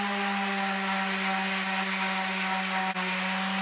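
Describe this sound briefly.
Electric random orbital sander running steadily while sanding a wooden post: a motor whine over the hiss of sandpaper on wood.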